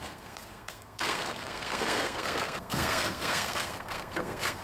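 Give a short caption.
Blue plastic tarp crinkling and rustling in irregular bursts as it is spread and pressed into a boat's hull, after a couple of sharp knocks.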